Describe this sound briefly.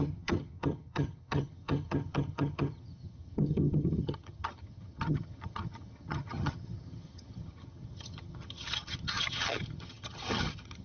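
Hammer driving nails into timber.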